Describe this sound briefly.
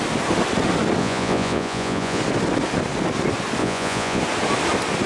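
Wind buffeting the microphone with a steady, uneven rumble, over the wash of ocean surf.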